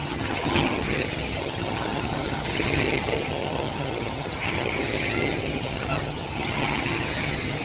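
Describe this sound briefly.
Small waves washing on the shore, with wind buffeting the microphone.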